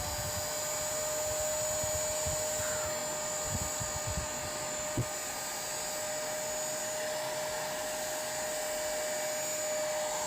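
Ambrane 1200 W hair dryer running on its first, lower-speed setting, blowing hot air: a steady rush of air over a constant motor whine. A few low thuds come in the first few seconds, and a single click about five seconds in.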